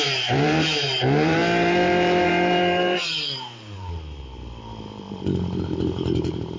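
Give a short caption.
Maruyama BIGM KC20NX 20cc two-stroke brush cutter engine revved with about five quick throttle blips.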